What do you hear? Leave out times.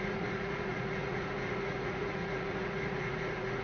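Sharp Carousel microwave oven running: a steady hum with a few held tones.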